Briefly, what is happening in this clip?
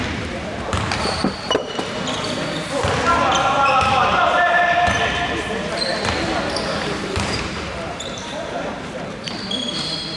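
Handball play in an echoing sports hall: players' voices calling out, the ball bouncing on the wooden court, and short high squeaks.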